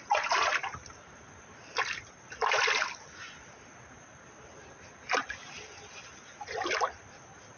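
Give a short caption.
A hooked traíra thrashing on the line at the water's surface.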